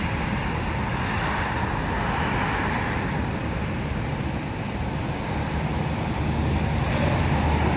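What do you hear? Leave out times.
Road traffic noise.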